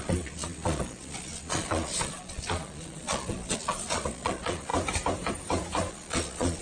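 Cleaver chopping roast meat on a thick round wooden chopping block: a string of sharp, irregular knocks, about two to three a second, some coming in quick runs.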